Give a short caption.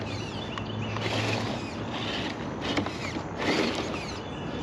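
1/10-scale RC rock crawler driving: its electric motor and geared drivetrain whine in stretches as the throttle comes on and off, with scraping, clicking and knocks from the tyres and chassis working over the obstacles.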